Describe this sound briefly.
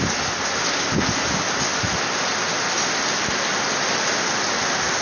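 Steady rain falling, an even hiss with scattered drops ticking now and then.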